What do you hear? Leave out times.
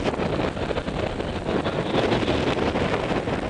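Airflow from paraglider flight rushing and buffeting over a harness-mounted camera's microphone, a steady noisy rush.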